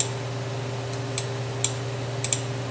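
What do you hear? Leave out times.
Computer mouse buttons clicking several times, some in quick double-click pairs, over a steady low electrical hum.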